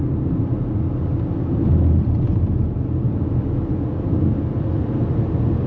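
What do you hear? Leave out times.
Steady road and engine noise inside a moving car's cabin, a low rumble of tyres on highway pavement.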